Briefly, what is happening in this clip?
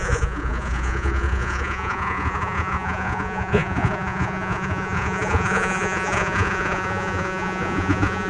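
Fiat 480 tractor's three-cylinder diesel engine running steadily under load as it drags a tine cultivator through flooded mud.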